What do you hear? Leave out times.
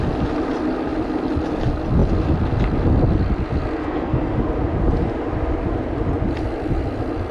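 Rushing wind noise on the microphone and tyres rolling on asphalt as a mountain bike rides in a group of cyclists, with a steady low hum underneath.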